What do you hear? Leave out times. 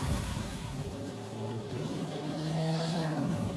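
A road vehicle's engine running.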